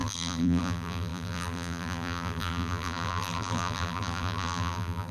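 A short 'mm' of appreciation, then faint close-up chewing of beef tripe: soft, irregular wet mouth clicks.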